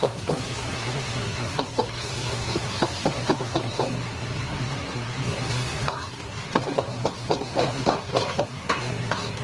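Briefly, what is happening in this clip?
Food sizzling in a wok, with a metal ladle knocking and scraping against the wok many times in quick irregular strokes, over a steady low hum.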